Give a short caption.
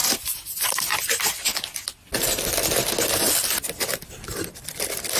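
Close-up packing sounds: paper cards, a clear plastic bag and wrapping rustling and crinkling in irregular bursts as they are handled and slipped into a box.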